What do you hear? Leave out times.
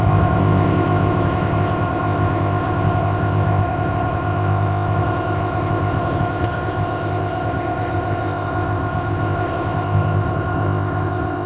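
Claas Jaguar 970 self-propelled forage harvester running under load as it chops standing millet, its V8 engine rumbling under a steady, high machine whine. A tractor pulling a silage trailer runs alongside.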